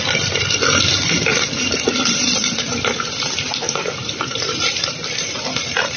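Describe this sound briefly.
Soaked, drained chana dal (split Bengal gram) tipped into a hot aluminium pressure cooker of fried spices and oil.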